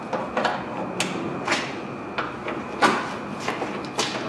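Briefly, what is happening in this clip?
Irregular clicks, knocks and scrapes of plastic and metal as a pickup's headlight assembly is pushed into place and its fastening screws are put back in by hand.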